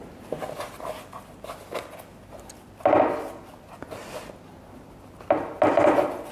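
Pastry handling on a parchment-lined metal baking tray: soft rubbing of dough and floury hands, then a sharp knock of the tray about three seconds in. Louder clattering and rustling come in the last two seconds as dough is laid on the tray.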